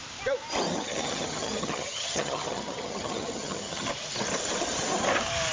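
Two radio-controlled monster trucks launching from a standing start and racing flat out across dirt. Their motors and tyres start suddenly about half a second in, and the noise stays loud and steady.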